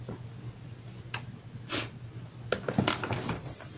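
A few faint short clicks and rustles, with a cluster of them about three seconds in, over a low steady hum.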